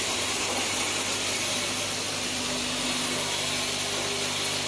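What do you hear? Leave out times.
Automatic pin-assembling and packaging machine running: a steady dense hiss over a low mechanical hum.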